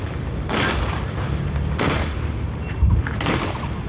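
Machete (dao) chopping, three sharp strokes about a second and a quarter apart, with a fainter knock between the last two.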